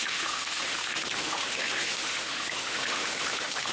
A family collects natural water from a spring of superficial origin that runs through the Fountain of St. John in Luso, Portugal.
They fill several plastic bottles with Luso's water to consume at home.